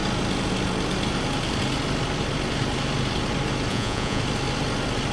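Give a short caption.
An engine running steadily, an even low hum with no change in speed.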